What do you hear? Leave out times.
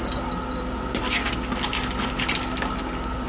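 Freshly rinsed strawberries shifting in a plastic colander as it is held and shaken over the sink.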